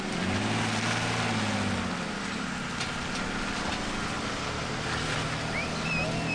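Pickup truck engine revving up and easing off as the truck drives out of wet mud, over a steady hiss of wind. A few short high chirps sound near the end.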